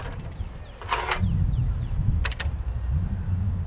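U-bolt hardware on an antenna mast clamp clicking a few sharp times as it is hand-tightened, with a brief scrape about a second in, over a steady low rumble.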